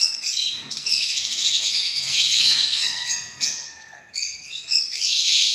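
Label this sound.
finch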